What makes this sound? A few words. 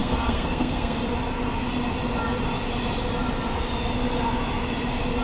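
freight train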